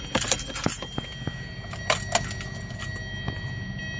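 Keys on the ring jangling and the ignition key clicking as it is turned in a 2012 Hyundai Sonata GLS to start the car, over a low steady hum that grows slightly stronger near the end.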